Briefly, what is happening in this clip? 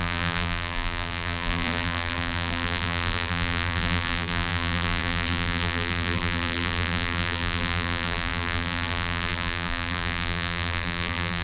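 Hamilton Beach countertop blender motor running steadily, whirring a thick, warm cream-cheese batter with egg yolks.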